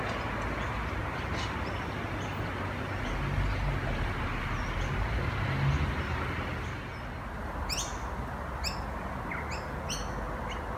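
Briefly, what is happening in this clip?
Small birds chirping again and again in short, quick falling calls over a steady low rumble.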